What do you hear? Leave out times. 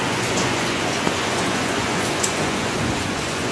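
Heavy rain falling steadily on concrete and leaves, with scattered sharper drops standing out from the hiss.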